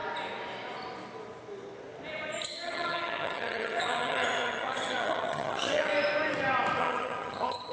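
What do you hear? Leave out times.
Basketball game in a gymnasium: a ball being dribbled and bouncing on the hardwood floor while players and spectators call out and shout, the sound echoing around the hall.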